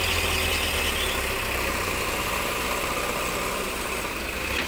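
Heavy diesel engines running steadily, with a low even hum: a JCB backhoe loader's engine working as its bucket pushes a loaded tipper truck that is stuck in mud. A single short click sounds near the end.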